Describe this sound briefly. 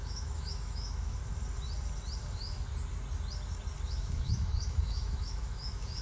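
Small birds chirping over and over in the background.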